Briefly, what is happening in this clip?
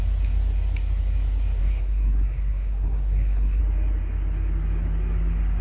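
Steady low rumble of background noise, with insects chirping in thin, high, continuous tones.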